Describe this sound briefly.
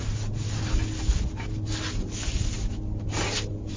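A cloth sack of harvested bean plants rustling as it is handled and shaken.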